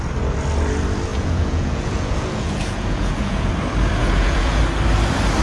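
City street traffic: a steady rumble of passing cars, a little louder from about four seconds in.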